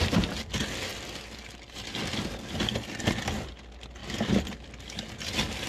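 Hands rummaging through a pile of car parts: crinkling and rustling with scattered clicks and knocks, the sharpest knock about half a second in.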